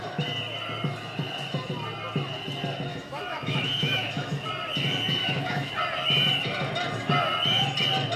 Itamachi, Tagawa, Fukuoka, Japan - School Children Playing Bamboo Flutes
Walking from the covered shopping arcade into the festival and back again.